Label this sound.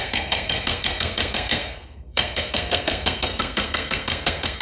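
hammer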